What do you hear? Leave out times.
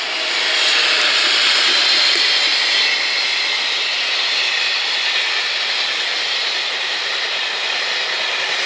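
An EF210 electric locomotive and its long train of container wagons passing: a steady rolling rush of steel wheels on rail with a hiss.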